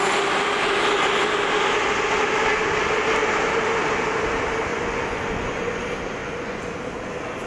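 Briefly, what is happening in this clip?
Retro metro train pulling out of the station: its traction motors whine, rising steadily in pitch as it accelerates, over the rumble of wheels on the rails.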